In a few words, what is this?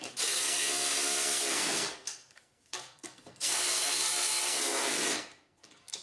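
cordless ratchet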